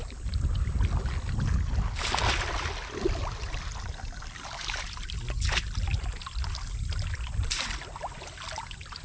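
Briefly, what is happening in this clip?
Shallow pond water sloshing and splashing as a woven bamboo basket is dipped and swept through it, with a few sharper splashes.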